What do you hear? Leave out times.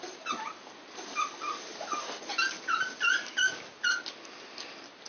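Greater Swiss Mountain Dog puppies whimpering and yipping while play-fighting.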